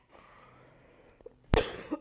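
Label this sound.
cough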